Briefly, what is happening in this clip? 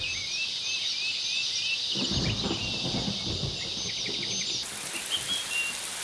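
A dense chorus of forest birds chirping and trilling.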